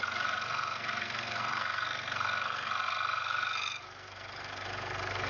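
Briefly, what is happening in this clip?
Ryobi 16-inch variable-speed scroll saw running, its blade reciprocating as it cuts through a wooden block.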